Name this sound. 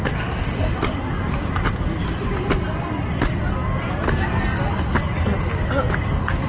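footsteps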